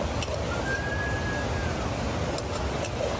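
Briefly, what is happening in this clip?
A metal ladle stirring meat stew in an aluminium pot over an open wood fire, with a few light clinks against the pot, over a steady loud rumbling noise.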